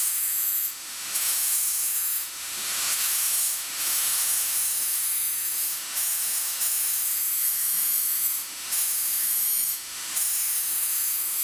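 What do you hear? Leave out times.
Small high-speed power tool whining and hissing as it works the edge of a sheet-steel panel.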